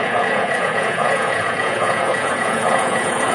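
Model trains running on their track: a 1950s Lionel Santa Fe F3 O scale diesel pair and HO scale locomotives, giving a steady whir of electric motors and wheel noise on the rails.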